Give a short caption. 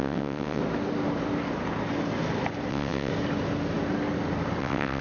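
JCB 3DX backhoe loader's diesel engine running steadily under load as the backhoe arm digs, with a strong steady hum. A few sharp metallic clanks from the bucket and arm break through now and then.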